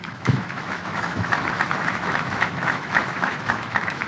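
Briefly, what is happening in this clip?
Audience applauding.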